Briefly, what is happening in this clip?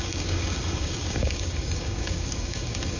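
Ribeye steak searing on a Weber charcoal kettle's grate directly over hot coals: a steady soft sizzle with scattered sharp crackles and pops.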